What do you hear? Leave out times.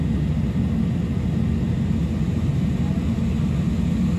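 Steady low roar inside an airliner's cabin in flight, engines and airflow, with a faint steady whine over it, during the approach before landing.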